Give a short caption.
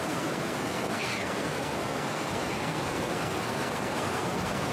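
Ocean surf breaking and washing in over shoreline rocks: a steady rush of waves and foam that swells and eases gently.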